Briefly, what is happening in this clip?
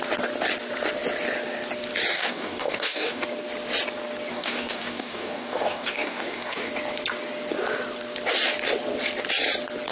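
Close-miked eating: irregular bites, crunching and chewing of Chipotle food, with a faint steady hum underneath.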